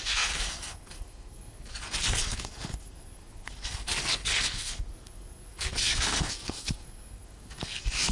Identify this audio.
Paper Rubbing and Flipping
Sheets of paper sliding on each other. A few sounds of flipping through sheets of paper as well. Recorded on H1N Zoom
paper, paper-flip, paper-rub, paper-rubbing, paper-slide, paper-sliding, turning-pages